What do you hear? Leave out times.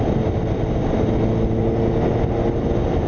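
Suzuki Hayabusa's inline-four engine pulling at road speed under wind rush. The engine note sags slowly.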